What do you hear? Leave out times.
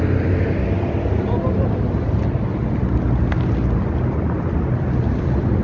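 Wind buffeting the microphone over steady road noise.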